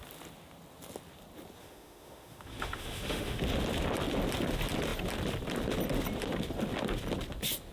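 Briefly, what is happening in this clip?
Setting up a vehicle-mounted roll-out canvas awning: scattered sharp clicks and knocks from its poles and fittings, with footsteps.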